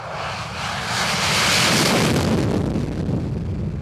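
F/A-18 Hornet's twin jet engines running at full takeoff power as the fighter rolls past and lifts off. The roar swells to its loudest about two seconds in, then begins to fade as the jet moves away.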